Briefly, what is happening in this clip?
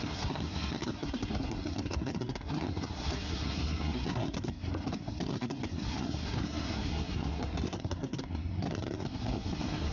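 Fireworks display at full barrage: many aerial shells bursting in rapid succession, their bangs running together into a continuous din with crackling, with no let-up.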